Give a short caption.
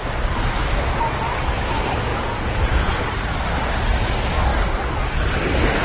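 Surf washing on a sandy beach in rising and falling washes, with wind rumbling on the microphone.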